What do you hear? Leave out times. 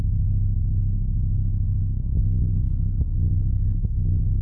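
A steady low rumble.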